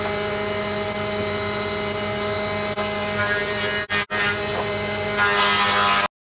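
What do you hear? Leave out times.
Woodworking machinery, a jointer-planer with its dust extractor, running with a steady hum.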